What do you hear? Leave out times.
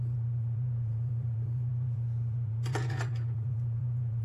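Watercolour pencil clattering against the watercolour paint palette as one pencil is set down and another picked up.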